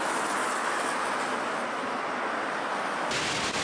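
Steady rushing noise of road traffic driving past close by. It changes abruptly shortly before the end.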